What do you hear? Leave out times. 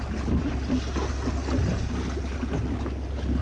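Wind buffeting the microphone of an action camera aboard a small boat at sea, with water slapping against the hull over a steady low rumble, and occasional sharp knocks.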